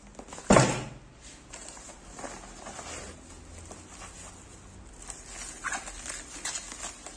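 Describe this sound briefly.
Plastic courier mailer and bubble-wrapped box being handled.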